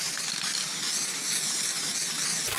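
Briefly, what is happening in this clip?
Aerosol spray paint cans hissing as paint is sprayed onto a metal train car, first in short bursts with brief pauses.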